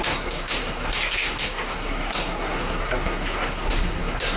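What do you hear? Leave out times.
Kittens eating from ceramic bowls: a scatter of small clicks, taps and chewing sounds.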